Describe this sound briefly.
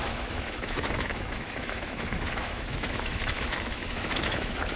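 Mountain bike descending a rocky dirt singletrack: wind buffeting the microphone and tyres rolling on dirt, with frequent small knocks and rattles as the bike goes over rocks.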